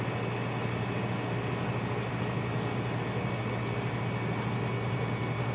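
A steady low mechanical hum under a constant hiss, unchanging throughout.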